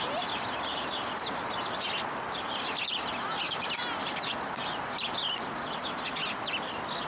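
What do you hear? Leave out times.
A flock of small birds, Eurasian tree sparrows among them, chirping.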